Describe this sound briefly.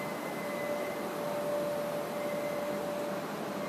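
PVC tablecloth printing machine running on a trial run, its rollers and drive motors making a steady mechanical hum with a constant mid-pitched whine and a fainter higher whine that comes and goes.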